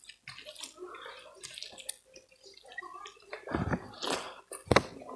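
Fingers squishing rice and curry together on a plate with soft clicks, then a handful taken into the mouth and chewed, with two louder wet mouth sounds about three and a half and four and a half seconds in.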